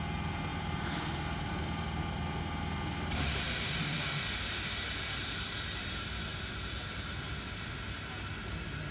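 Z20500 electric commuter train standing still, its equipment giving a steady low hum; about three seconds in, a sudden hiss of compressed air from the train's pneumatic system starts and keeps going.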